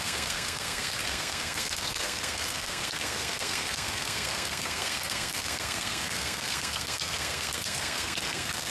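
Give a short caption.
Steady rain falling on leaves: an even hiss dotted with many sharp drop ticks, with louder single drops scattered throughout.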